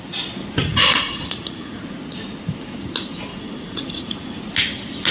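A handful of short, sharp clicks and light taps from small objects being handled, with long quiet gaps between them. The two loudest come near the end, about half a second apart.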